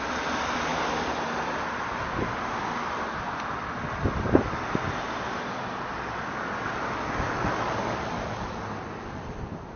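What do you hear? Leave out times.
Road traffic going by: tyre and engine noise from cars swelling and easing off.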